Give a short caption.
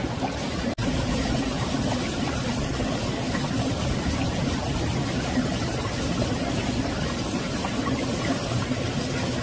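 Valley stream flowing steadily: a continuous rush and trickle of water, with a bubbling sound likened to rolling marbles.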